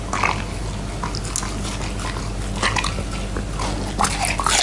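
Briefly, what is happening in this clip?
Border collie eating watermelon slices from a plate.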